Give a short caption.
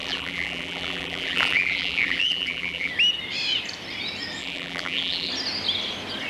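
Small garden birds chirping and twittering continuously in a busy chorus.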